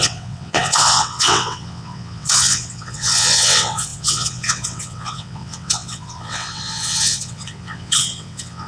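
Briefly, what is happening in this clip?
A person chewing a mouthful of rice and grilled food close to the microphone, making irregular wet mouth clicks and smacks.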